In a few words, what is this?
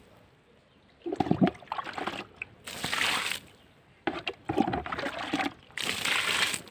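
water splashing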